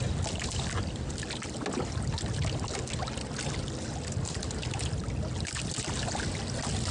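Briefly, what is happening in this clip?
Wind and water against a small outrigger fishing boat at sea.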